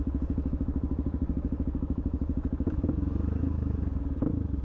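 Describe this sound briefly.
2016 Suzuki DRZ400SM's single-cylinder four-stroke engine running at low speed while riding, a steady pulsing note.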